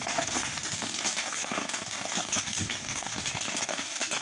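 Dry grass and brush burning, crackling and popping in a rapid, irregular stream of sharp snaps.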